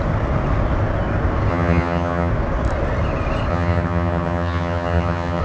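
Steady low rumble of distant road traffic with a faint even hum, and a short run of faint high ticks about halfway through.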